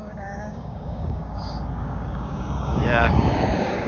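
A vehicle passing on a road. Its rumble swells to a peak about three seconds in and then starts to fade.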